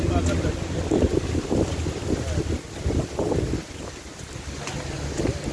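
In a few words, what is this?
wind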